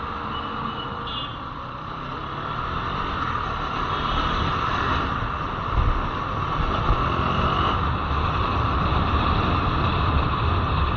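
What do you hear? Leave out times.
KTM Duke 390's single-cylinder engine running under way, mixed with wind and road noise as heard from a camera on the motorcycle.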